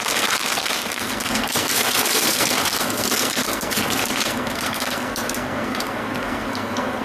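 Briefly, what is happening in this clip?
Packaging being crinkled and crumpled by hand, in three spells of rustling with sharp clicks.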